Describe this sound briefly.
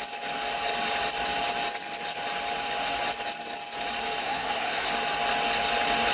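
Metal lathe running with an MT1 taper reamer cutting into a spinning cast-iron part.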